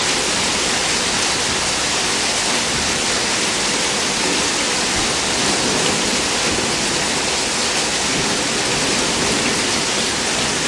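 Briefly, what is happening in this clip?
Steady, even rain falling during a thunderstorm.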